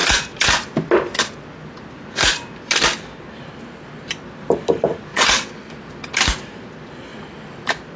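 Citadel PAT 12-gauge pump shotgun being racked by hand again and again. The slide makes a series of sharp metallic clacks, some in quick pairs, as it ejects unfired shells onto the bench. The gun is being cycled to check whether its chamber still sticks after polishing.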